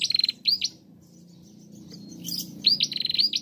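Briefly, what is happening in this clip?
Female prenjak calling vigorously.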